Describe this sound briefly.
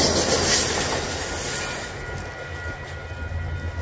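Amtrak train horn.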